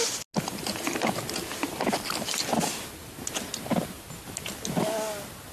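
Irregular crunching footsteps in snow from a Friesian horse's hooves and a person's boots as they walk together.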